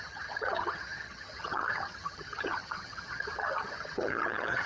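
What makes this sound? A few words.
paddle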